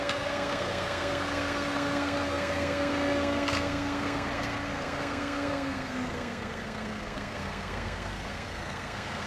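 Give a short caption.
A vehicle engine running over steady street noise; its note holds steady.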